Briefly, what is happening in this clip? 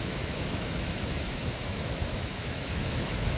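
Strong, gusty wind ahead of a hurricane buffeting the microphone in a heavy low rumble that swells and eases, over the steady rush of choppy surf washing against a seawall.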